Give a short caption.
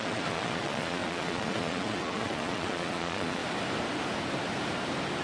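Waterfall: water rushing and splashing down over rocks in a steady, unbroken rush.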